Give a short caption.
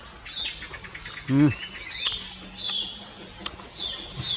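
Small birds chirping over and over.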